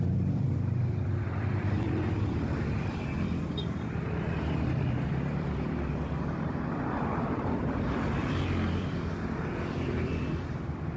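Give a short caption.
Road traffic passing close by.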